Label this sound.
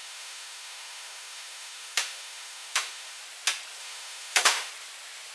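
knocking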